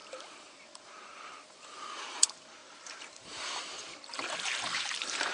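Oars of a rowboat splashing and swishing through lake water in a few swelling strokes, louder in the second half, with one sharp click about two seconds in.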